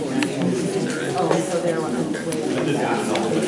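Indistinct, low conversation: voices talking quietly in a meeting room, with no words clear enough to make out.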